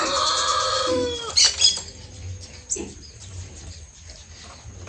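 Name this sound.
rooster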